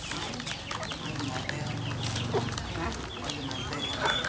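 A brood of ducklings peeping constantly in quick, high chirps, with an adult bird clucking; a louder call comes near the end.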